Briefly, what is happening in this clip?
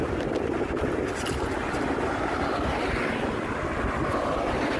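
Wind rushing over the microphone as the camera moves along a street, over a steady rumble of road and traffic noise, with a few brief louder swells.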